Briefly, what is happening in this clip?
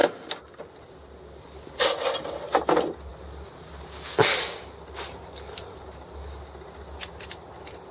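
Small metal clicks and clinks of hand tools on the parts of a Sturmey-Archer S5C internal gear hub: circlip pliers and a small spanner working at the axle end.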